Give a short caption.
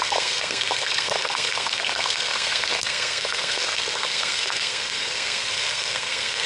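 Pork, beef and onions frying and sizzling steadily in a cast-iron Petromax Dutch oven set in campfire embers, with a few sharp clicks.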